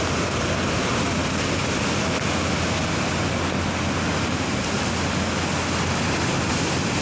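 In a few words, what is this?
ocean surf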